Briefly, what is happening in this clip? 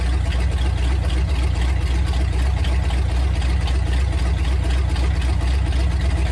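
1950 Ford F6 truck's flathead V8 running steadily at idle.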